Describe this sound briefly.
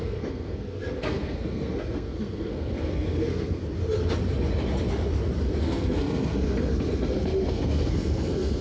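Freight train passing at close range.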